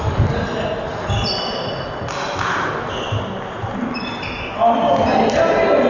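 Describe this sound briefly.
Table tennis rally.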